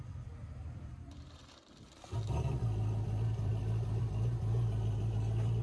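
A car engine running with a steady low hum. It fades briefly, then about two seconds in it comes up much louder and holds at an even, deep idle.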